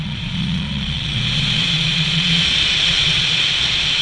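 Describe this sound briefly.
Pickup truck engine and road and wind noise heard through a GoPro's sealed waterproof housing on the hood.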